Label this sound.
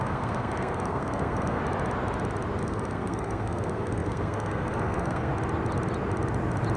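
diesel locomotive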